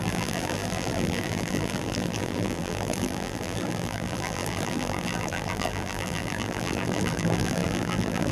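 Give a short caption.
Dogs panting heavily inside a car's cabin while the car rolls slowly over a rough gravel track, its tyres and body rumbling.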